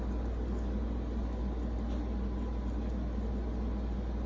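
A steady low machine hum with an even hiss over it, and faint small ticks scattered through.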